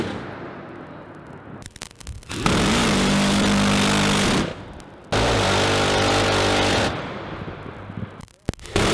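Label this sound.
rotary cannon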